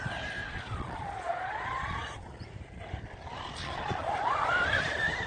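Electric RC car's motor and drivetrain whining, its pitch dropping as the car slows and climbing as it speeds up again. The whine cuts out just before halfway, then comes back and rises steeply near the end as the car accelerates.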